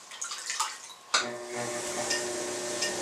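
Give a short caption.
Soft scraping and light taps of a brush painting wax onto the rim of an unglazed clay mask.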